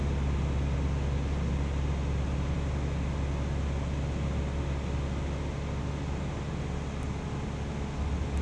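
Steady drone of a single-engine light aircraft's engine and propeller in flight, heard from inside the cabin.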